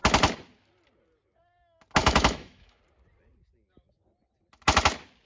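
Full-auto AR-15 rifle firing three short bursts of a few rounds each, about two seconds apart, each burst followed by a brief echo.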